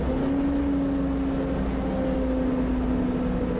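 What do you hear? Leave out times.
Volvo B7TL double-decker bus's engine and drivetrain under way, heard from inside the upper deck.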